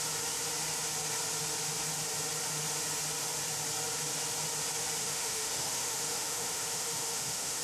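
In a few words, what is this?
drone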